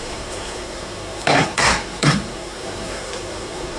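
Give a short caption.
Food frying in a pan.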